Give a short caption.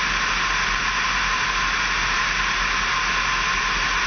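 Steady rush of in-flight wind over a wing-mounted camera on a DV20 Katana light aircraft in cruise, with a constant engine and propeller drone beneath it. A steady high tone runs through the noise, and there are no changes in power or pitch.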